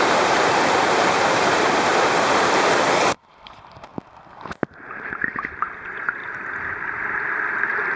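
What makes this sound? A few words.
fishing lure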